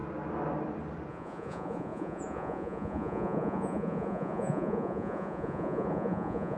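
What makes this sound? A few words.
engine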